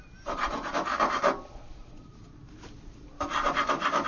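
A small plastic distributor rotor is scraped back and forth against a rusty metal file in quick rasping strokes, cleaning its contact. There are two bouts of filing, about a second each, the second starting about three and a half seconds in.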